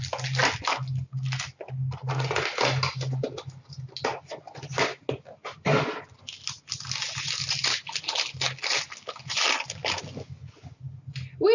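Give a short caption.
Hockey card packs being opened by hand: a run of short crackles and clicks as the packaging is torn and the cards handled.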